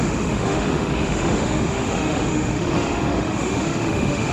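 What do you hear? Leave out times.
Moscow metro "Moskva" (81-765) train pulling into a station: the loud rumble of wheels and running gear fades as it slows to a stop.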